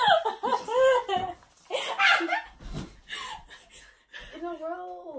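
Girls laughing and shrieking with high-pitched voices, and one longer drawn-out cry about four and a half seconds in.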